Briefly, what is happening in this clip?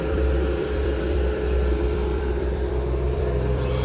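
Diesel engine of a Bobcat S205 skid-steer loader running steadily close by as it tips asphalt from its bucket, a loud low drone throughout.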